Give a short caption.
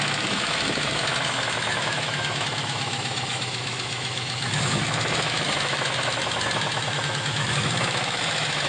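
Subaru EJ20G turbocharged flat-four engine idling.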